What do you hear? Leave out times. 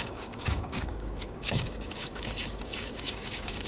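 Schneider's skink chewing a dubia cockroach: irregular crunching clicks as the roach's shell breaks.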